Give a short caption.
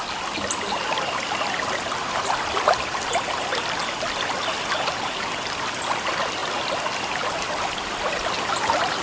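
Steady, even background hiss with a few faint, short high chirps.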